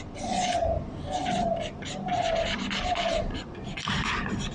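Marker pen writing on a whiteboard: a string of short squeaking, scratching strokes as letters are drawn, with a couple of sharper ticks about four seconds in.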